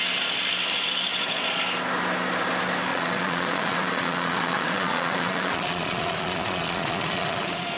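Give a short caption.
Antique double-bladed circular sawmill running and cutting lengthwise through a log, a loud, steady whir of the spinning blades with the rasp of wood being sawn.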